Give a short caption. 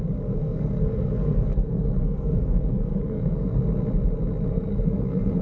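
Steady wind rumble on a bicycle-mounted camera's microphone as the bike rolls over asphalt.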